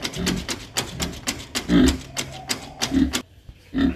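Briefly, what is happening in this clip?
Pig grunting: a long run of rapid grunts and snorts.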